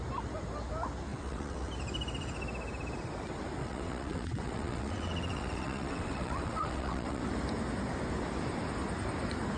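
Short bird chirps near the start and once about seven seconds in, and an insect's rapid high trill twice, over a steady rushing noise of flowing river water.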